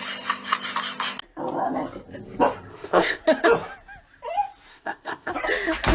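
A dog barking and yelping in short, separate calls, some of them bending in pitch, after a rapid, even ticking that stops abruptly about one and a half seconds in.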